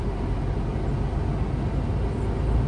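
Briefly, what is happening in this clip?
Engine and road rumble heard from inside a slowly moving truck cab.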